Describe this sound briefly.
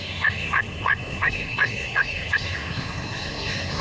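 Slate pot turkey calls scratched with wooden strikers: two callers trading runs of hen yelps, five to seven sharp notes at a time, with higher scratchy calling between the runs, imitating a flock of hens.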